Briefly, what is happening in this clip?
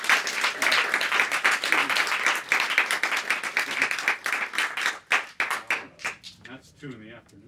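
Small audience applauding.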